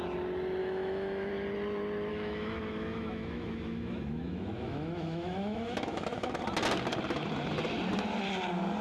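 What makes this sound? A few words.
race car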